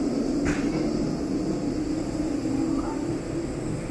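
Steady low mechanical drone of airport machinery heard inside a jet bridge, with a single sharp click a little under a second in.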